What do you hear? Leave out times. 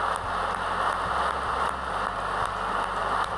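Audience applause fading away.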